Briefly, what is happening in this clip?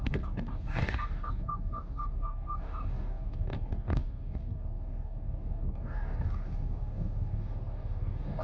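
Semi-truck diesel engine running with a steady low rumble as the tractor eases the trailer to slide its tandem axles.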